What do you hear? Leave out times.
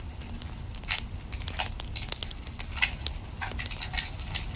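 Wood fire in a fireplace crackling: irregular sharp pops and snaps over a low steady rumble.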